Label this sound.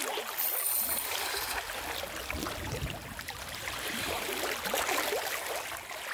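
stream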